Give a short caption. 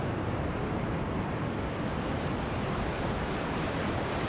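Whitewater rapids rushing, heard up close from aboard a raft running them: a loud, steady wash of churning water with no let-up.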